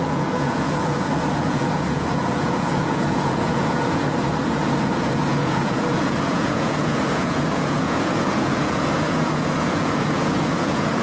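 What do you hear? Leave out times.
Stuttgart S-Bahn electric multiple unit pulling into and standing at an underground station platform: a steady loud rumble and hum.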